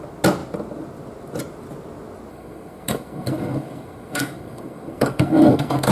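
Small screwdriver prying at the sheet-metal top cover of a CD-ROM drive: a few separate sharp clicks and scrapes, then a denser run of metal clicks and knocks near the end as the cover is worked loose by hand.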